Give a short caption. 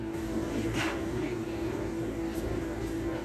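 Double-decker bus in motion, heard from inside on the upper deck: a steady drivetrain hum with road rumble.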